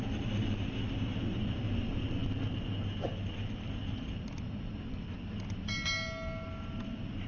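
Steady low roar of storm wind and heavy seas battering a ship's bow. About five and a half seconds in there are two brief clicks and a short bell-like chime.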